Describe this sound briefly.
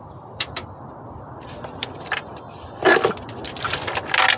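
Clunks and rattles of an intake manifold with its throttle body being worked loose and lifted from a Chevy Cobalt's 2.2 L engine, with light clicks between.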